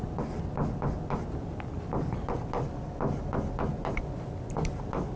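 Chalk writing on a chalkboard: a quick string of short, sharp taps as characters and plus and minus signs are written.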